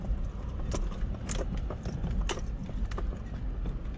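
Car driving slowly over a gravel lot, heard from inside the cabin: a steady low rumble with scattered crunches and pops of gravel under the tyres.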